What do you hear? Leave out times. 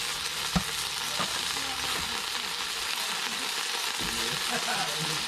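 Green beans stir-frying in a hot steel wok over a gas burner.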